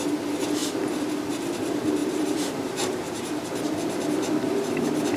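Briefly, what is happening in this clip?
Pen writing on paper: faint, scattered scratching strokes as words are written out by hand, over a faint steady low hum.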